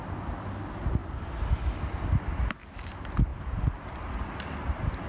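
Wind buffeting the microphone throughout, with a single sharp click about two and a half seconds in as a seven iron strikes a tennis ball off tarmac.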